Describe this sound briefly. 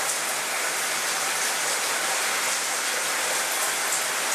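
Steady rain falling on a cruise ship's mostly metal balcony and railing. Drops patter and rattle on the metal over an even hiss of rain.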